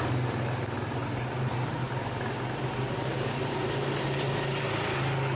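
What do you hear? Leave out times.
Street traffic noise carried by a steady low engine hum from a motor vehicle running close by.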